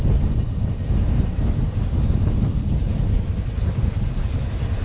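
Quad bike on the move: a steady low rumble of wind buffeting the microphone mixed with the vehicle's engine and road noise.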